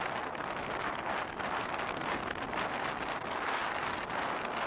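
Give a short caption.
Strong wind blowing across the microphone: a steady rushing noise with slight swells.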